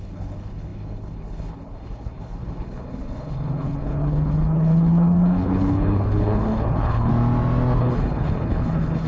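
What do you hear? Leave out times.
BMW M3 F80's twin-turbo straight-six, with its exhaust flaps open and an aftermarket midpipe, heard from inside the cabin: running at low revs.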